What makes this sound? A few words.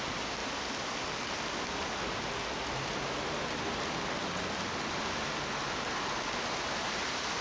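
rain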